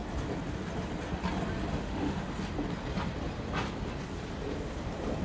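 Passenger cars of a circus train rolling past at speed: steady rumble of steel wheels on rail with a clickety-clack over the rail joints, and a few brief sharp metallic clicks or squeaks about one and a half, three and three and a half seconds in.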